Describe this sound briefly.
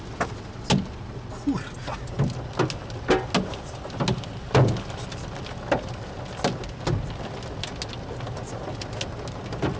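Hail and heavy rain hitting a car's windshield and roof, heard from inside the cabin: a steady hiss of rain with irregular sharp clacks of hailstones striking.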